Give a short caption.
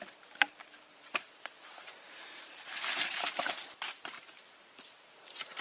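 Irregular sharp clicks and knocks, a few of them louder, with short stretches of rustling or scraping between them.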